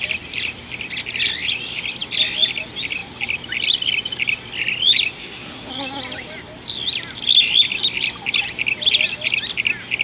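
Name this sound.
bird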